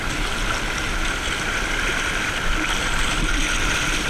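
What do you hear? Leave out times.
Fast river current rushing and washing around a kayak.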